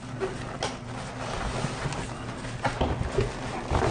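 Cardboard box and foam packaging being handled: the box's end flap is opened and a foam insert slid out, with rustling and scraping and a sharp click about a second in and another about three seconds in.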